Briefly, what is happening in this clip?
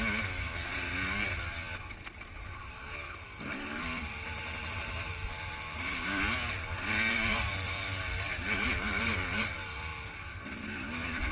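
Dirt bike engine under load on a trail.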